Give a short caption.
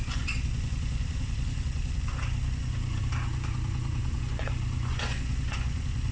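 JCB mini excavator's engine running steadily while the machine digs soil, with scattered clinks and knocks from the bucket and arm.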